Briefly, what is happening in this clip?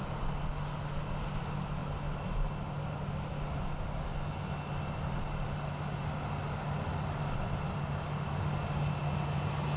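Jet airliner engines running at idle: a steady rumble with a high thin whine.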